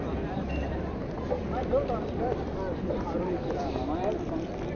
Gent, België - Festive atmosphere
Festive atmosphere along the canal. People drink by the water and are happy to be together.